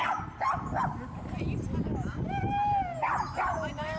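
A small dog yelping and whining repeatedly in short, high-pitched calls, with one longer arching whine about halfway through.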